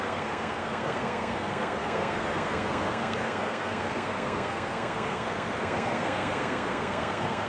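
Steady rushing hiss of choppy sea water around a boat, with no separate wave crashes.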